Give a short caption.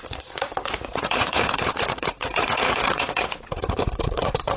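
Fingernails tapping quickly on a hard plastic heart-shaped box held close to the microphone: a dense run of small clicks.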